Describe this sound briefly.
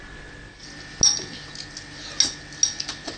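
Metal spoons clinking and scraping against ceramic soup bowls as people eat: sharp, irregular clinks.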